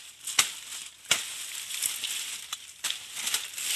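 A blade chopping into the base of a thorny wild date palm clump: sharp chops about every two-thirds of a second, then a dry crackling rustle of fronds and leaf litter in the last second.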